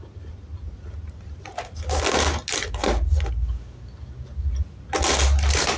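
Paper fast-food bag crinkling and tearing as it is handled, in two clusters of rustles, about one and a half seconds in and again about four and a half seconds in. A dull low rumble sits under the second cluster.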